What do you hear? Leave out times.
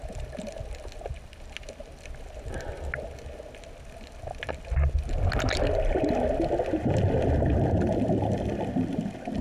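Underwater recording from a GoPro in its waterproof housing: muffled sloshing and gurgling of water around snorkellers as they swim, in swells.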